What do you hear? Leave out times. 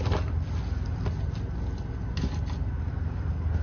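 Smoked pork butt being pulled apart by gloved hands in an aluminium foil wrap: foil crinkling and tender meat tearing, heard as scattered crackles and soft clicks. A steady low rumble runs underneath.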